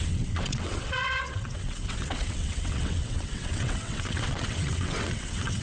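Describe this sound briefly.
Mountain bike riding over a dirt trail: steady wind and tyre noise with frequent knocks and rattles from the bike over rough ground.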